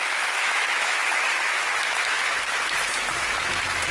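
Large audience applauding steadily, the clapping dense and continuous.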